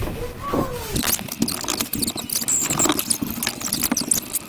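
Small pet scrabbling about: rapid light claw clicks and scratching, with one sharper click about a second in.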